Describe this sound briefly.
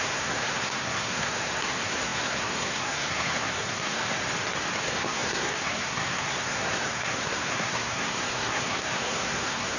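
Steady rain falling, with scattered louder drops tapping close by.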